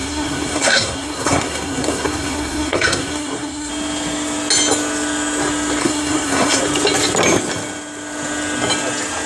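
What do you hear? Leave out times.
Steady hum of a WIROP 300S hydraulic wire rope swaging press running. Metal clinks and knocks come now and then as galvanized steel wire rope slings and shackles are handled against it.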